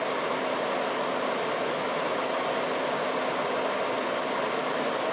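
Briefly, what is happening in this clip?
Fire engines running steadily at the scene: a constant rushing mechanical noise with a steady low hum from the apparatus engines and pumps.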